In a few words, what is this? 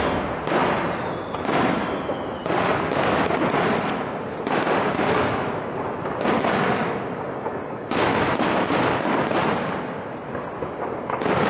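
fireworks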